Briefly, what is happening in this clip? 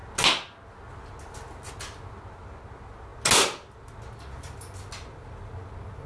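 Snow Wolf Kar 98k bolt-action spring airsoft rifle firing 0.28 g BBs.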